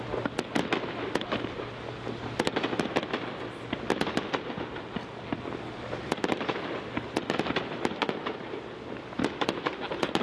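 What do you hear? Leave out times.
Aerial fireworks display.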